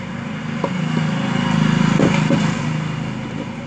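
A passing motor vehicle's low engine hum swells and fades. Over it come a few sharp clicks, the loudest two just past the middle, from a screwdriver prying at a steam iron's plastic housing.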